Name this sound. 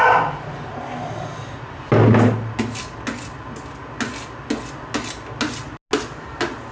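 spoon on plate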